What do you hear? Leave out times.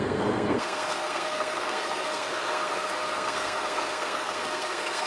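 Gas burner of a metal-melting furnace blowing steadily.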